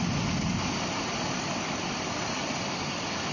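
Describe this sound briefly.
A medical helicopter on the ground running at idle, its turbine engine and main rotor turning with a steady, dense noise.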